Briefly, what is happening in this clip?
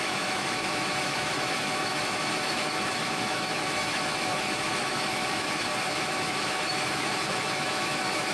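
Metal lathe running steadily with a brass bushing spinning in its chuck.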